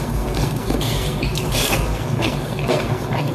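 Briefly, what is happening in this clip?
A person biting into and chewing pizza kebab.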